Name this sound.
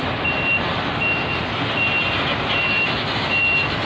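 reversing alarm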